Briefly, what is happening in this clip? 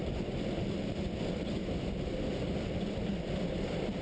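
Steam locomotive 33-037, a 2-10-0 freight engine, running along the line: a loud, steady rumble of its running gear and wheels on the rails, with no clear separate exhaust beats.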